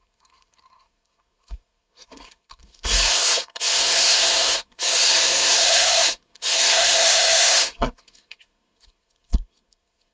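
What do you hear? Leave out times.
Small clicks and knocks of plastic parts and hand tools being handled.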